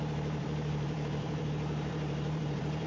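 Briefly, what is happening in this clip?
Rear-mounted diesel engine of a LiAZ 6213.20 articulated city bus heard from inside the passenger cabin, running at a steady pitch with an even low drone.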